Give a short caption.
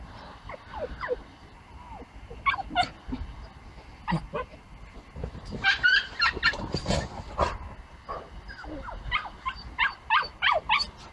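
A dog yipping and barking in play.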